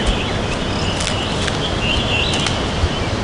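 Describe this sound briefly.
Woodland ambience.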